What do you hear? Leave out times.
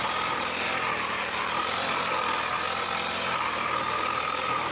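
Brush cutter running at high speed with its nylon-line head cutting tall grass, a steady engine whine whose pitch wavers slightly as the line meets the grass.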